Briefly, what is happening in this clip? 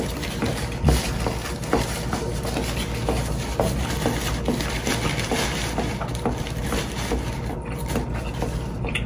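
Close-miked chewing of instant ramen noodles.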